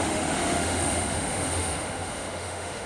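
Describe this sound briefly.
MBTA commuter rail train, diesel-hauled, sounding two short horn blasts as it approaches.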